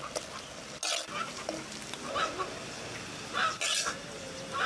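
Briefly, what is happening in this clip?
Spatula stirring and scraping a stir-fry in a wok as the food sizzles, with sharp, irregular clanks of the spatula against the pan.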